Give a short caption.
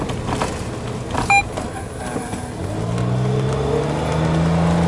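Suzuki Jimny's engine running under way.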